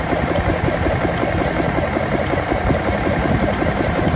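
Portable electric PCP air compressor running steadily with a rapid, even pulsing as it pumps air into a Crosman Discovery air pistol's reservoir.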